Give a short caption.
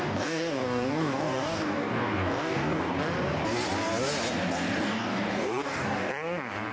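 Several 250 cc motocross bikes racing, their engines revving hard and easing off over and over, with the pitches of different bikes overlapping and rising and falling constantly.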